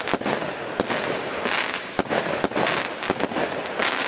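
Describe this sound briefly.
A 100-shot, 20 mm consumer firework cake (Express Train, category F2) firing shot after shot.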